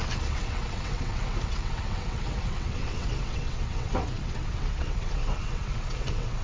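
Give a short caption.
Mercedes-Benz Actros truck's diesel engine running steadily while driving.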